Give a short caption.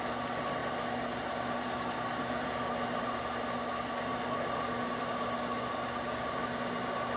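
Harbor Freight 7x10 mini lathe running at a steady speed while taking a turning cut on a metal bar, giving a constant machine hum with a steady whine.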